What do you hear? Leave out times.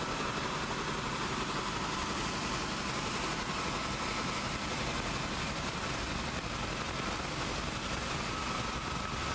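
Helicopter in cruising flight heard from inside the cabin: a steady loud rumble of rotor and engine with a constant high whine over it.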